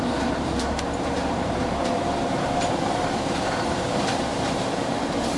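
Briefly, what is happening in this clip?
Bus running along the road, heard from inside the cabin.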